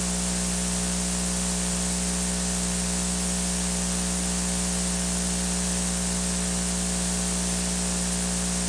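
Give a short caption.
Playback noise from a blank stretch of half-inch videotape's sound track.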